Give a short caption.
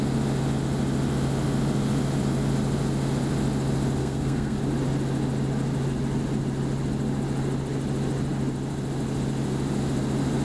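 Helicopter in flight, heard from inside the cabin: loud, steady rotor and engine noise with a strong low hum that holds unchanged throughout.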